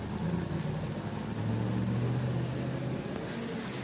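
City traffic on a rain-wet street with steady rain hiss; a vehicle's engine hum swells in the middle and fades.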